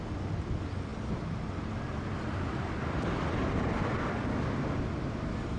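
A road vehicle passing by: traffic noise swells to a peak about three and a half seconds in, then fades.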